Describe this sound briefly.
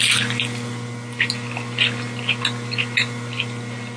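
Close-up chewing of a mouthful of lettuce-wrapped burger.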